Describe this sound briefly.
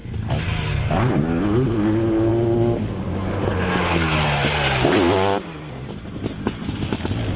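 Sidecarcross outfit's motocross engine revving hard, its pitch repeatedly climbing and falling through throttle changes and gear shifts. The sound drops away sharply several times between passes.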